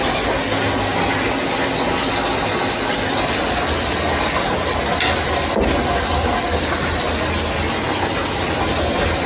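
A steady rushing noise, with two sharp knocks about five seconds in, half a second apart.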